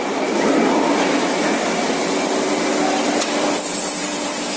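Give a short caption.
Steady machinery noise from an automatic plywood veneer assembly line: conveyor and cutter motors running.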